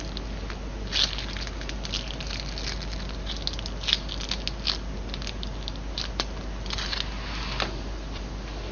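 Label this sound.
piping bag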